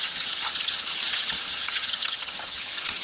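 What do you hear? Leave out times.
Whole rainbow trout frying in a pan over a wood campfire: a steady high sizzle dotted with frequent sharp pops.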